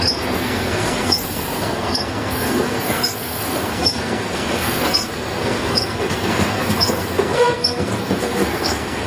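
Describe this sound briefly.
Covered hopper cars of a grain train rolling past close by: a steady rumble of steel wheels on rail.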